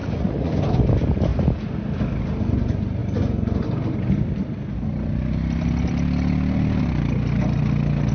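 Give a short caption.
A small vehicle engine running while driving along a rough dirt trail, its pitch rising and falling with the throttle, with knocks and rattles from the bumps.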